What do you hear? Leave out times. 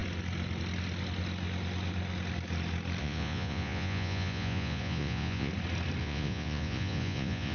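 Sonalika DI-50 RX tractor's diesel engine running steadily while pulling a rotary tiller through a field. It grows louder as the tractor comes closer.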